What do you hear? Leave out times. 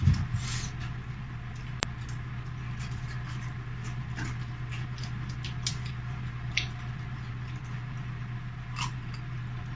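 Eating sounds of people chewing deep-fried chicken and noodles with their hands: lip smacking, finger licking and scattered small wet clicks over a steady low hum.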